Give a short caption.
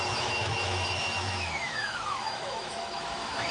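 HART Pet Glide vacuum running on carpet: a steady motor whine over the rumble of the floor head.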